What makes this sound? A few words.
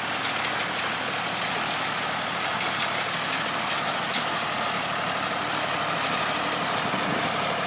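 tractor engine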